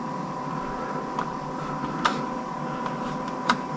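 Computer mouse clicking three times, faintly, over quiet room tone with a steady electrical hum.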